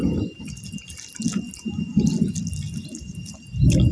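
Close-up wet chewing and mouth smacking of a person eating with his hand, in uneven bursts with small sharp clicks.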